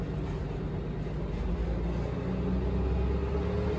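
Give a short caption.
Cabin sound of a 1986 MAN SL202 bus with a ZF Ecomat automatic gearbox on the move.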